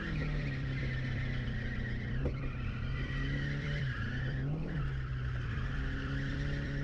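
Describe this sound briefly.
A stock Chevrolet Omega's engine revving up and down while its rear tyres squeal in a drift.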